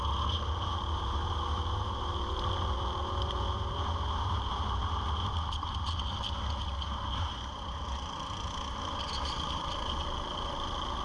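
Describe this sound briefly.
Go-kart engine running at racing speed, heard through a camera mounted on the kart, its pitch rising and falling as the driver lifts off and accelerates through the corners.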